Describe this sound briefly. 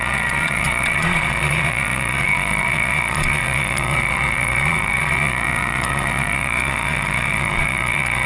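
ATV engine running under steady throttle while climbing a steep dirt hill.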